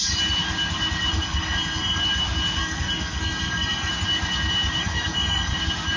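Union Pacific diesel-electric locomotives rumbling at low speed as they move past, with a steady high whine over the engine drone. A short hiss comes right at the start.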